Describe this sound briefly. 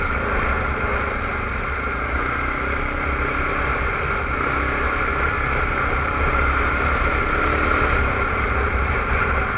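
Suzuki ATV engine running while riding, its pitch rising and falling several times, over a constant low rumble.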